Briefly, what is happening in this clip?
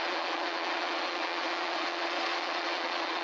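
Qantas twin-engine jet airliner's engines running at raised thrust, a steady jet roar with a constant hum and a faint high whine. The airliner is not moving despite the thrust, a sign that something is wrong with it.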